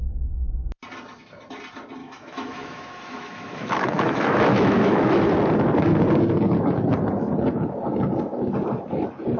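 Low steady drone of an airliner cabin with faint engine tones, cut off sharply about half a second in. Then comes a crackling, rushing storm noise that swells about three and a half seconds in and stays loud.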